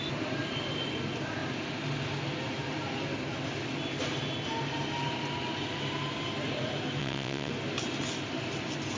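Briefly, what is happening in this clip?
Steady low background hum, with a few light clinks of a steel spoon against a small steel bowl as flour is stirred into broth to make a paste.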